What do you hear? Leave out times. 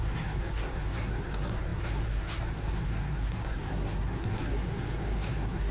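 Computer mouse clicking: about half a dozen sharp single clicks, spaced irregularly, over a steady low hum.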